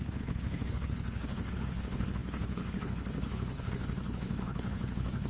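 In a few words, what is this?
motorcycle exhaust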